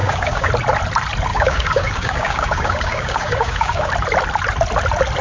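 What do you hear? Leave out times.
Creek water babbling and trickling steadily.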